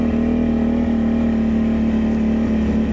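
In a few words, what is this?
ATV engine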